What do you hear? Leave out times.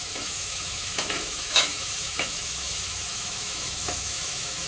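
Spiced tempering oil with hing, green chillies and red chilli powder sizzling in a pan as it is stirred, a spoon clicking against the pan now and then.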